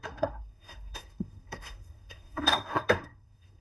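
Glass oil bottles being handled and set down: a string of light clicks and clinks, with a louder clatter about three seconds in.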